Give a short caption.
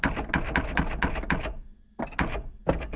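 Typewriter keys striking one at a time in an uneven rhythm, with a couple of short pauses, as text is typed out letter by letter.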